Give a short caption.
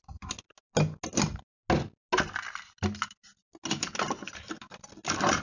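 Small cardboard boxes and loose toy-train parts being rummaged and handled in a wooden storage box. A few separate sharp knocks come first.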